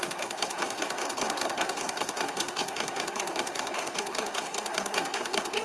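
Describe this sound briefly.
Domestic electric sewing machine stitching a seam at a steady speed, with a rapid, even stitch rhythm.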